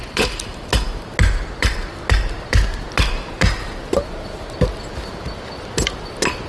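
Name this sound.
wood chopping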